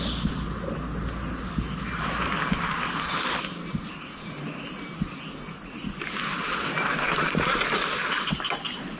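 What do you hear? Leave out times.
Steady high-pitched insect drone from the surrounding forest.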